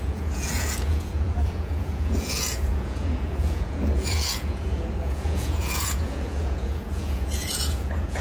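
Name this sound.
clothes hanger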